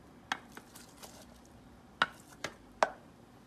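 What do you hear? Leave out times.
Cookware clanking.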